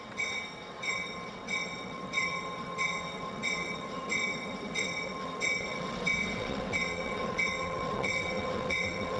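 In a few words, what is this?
freight train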